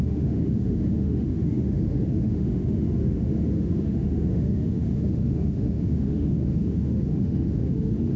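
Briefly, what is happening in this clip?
Steady low rumble inside the cabin of a Boeing 737-500 in its climb after takeoff: the CFM56-3 engines and the rush of air over the fuselage, heard by a window seat over the wing, unchanging throughout.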